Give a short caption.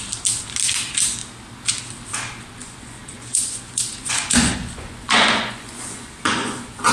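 Paper pattern and fabric rustling and scraping as they are smoothed flat on a table.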